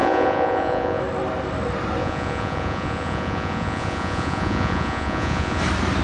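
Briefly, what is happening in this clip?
Lead locomotive of a CSX freight train sounding its multi-tone air horn for a grade crossing: one long blast.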